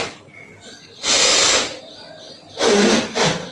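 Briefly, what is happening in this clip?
Flour being tipped and scraped out of a steel bowl into a ceramic bowl: a few soft rustling, scraping knocks.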